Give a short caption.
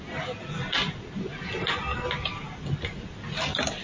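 Computer keyboard typing and mouse clicks.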